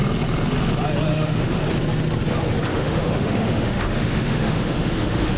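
Busy street noise with a motor vehicle engine running and crowd voices in the background.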